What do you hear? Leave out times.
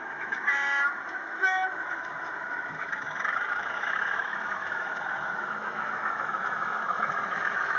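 Model Class 37 diesel locomotive with four Mk1 coaches.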